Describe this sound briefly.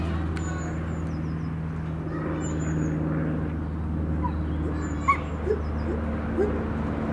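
Gibbon whooping.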